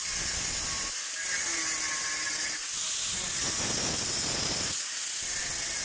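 Angle grinder with a thin cut-off disc cutting through a steel strip clamped in a vise: a loud, steady hiss of disc on metal that starts abruptly.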